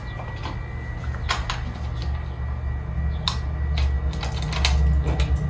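Scattered light metallic clicks and ticks of a bolt and washer being handled and threaded by hand into a futon's metal leg plate, over a low hum that grows louder in the second half.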